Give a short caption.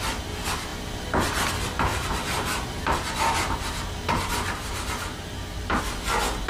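Chalk writing on a chalkboard.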